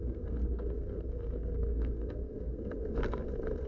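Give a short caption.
Inside the cabin of a Suzuki Jimny JB23 driving over a rough gravel road: a steady low rumble of its 660 cc turbo three-cylinder engine and tyres on gravel. Scattered small knocks and rattles from the bumpy surface run through it.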